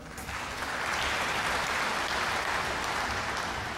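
Audience applauding in a large hall: a steady patter of clapping that starts just after the start and eases a little near the end.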